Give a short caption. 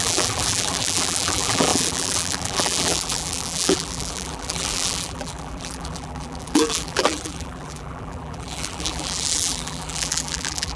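Rummaging through litter: plastic wrappers and bags rustling and crinkling, with scattered sharp knocks and clinks.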